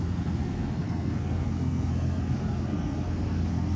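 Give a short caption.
Rooftop HVAC equipment of a chiller plant running: a loud, steady low machine hum.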